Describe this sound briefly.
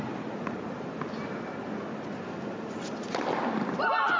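A tennis ball bounced a few times on a hard court.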